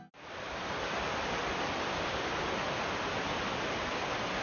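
Heavy rain falling steadily, a dense even hiss that sets in a fraction of a second in.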